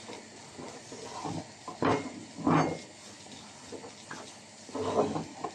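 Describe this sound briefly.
A long, thin wooden rolling pin working a sheet of dough on a tabletop: irregular knocks and thuds as the pin is rolled, lifted and set down, with soft rubbing between them.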